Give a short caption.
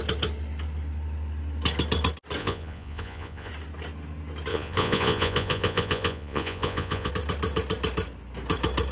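Hydraulic breaker on a JCB JS205 excavator hammering at the ground in rapid, evenly spaced blows. It comes in several bursts with short pauses, and the excavator's diesel engine runs steadily underneath.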